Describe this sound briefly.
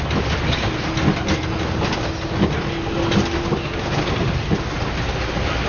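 Road noise of a vehicle driving on a wet street: tyre hiss and a low engine rumble, with scattered clicks and rattles.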